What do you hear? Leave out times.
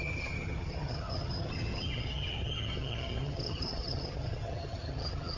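Wetland field ambience: insects trilling in repeated pulses over a steady high insect hiss, with scattered short bird calls and a low rumble underneath.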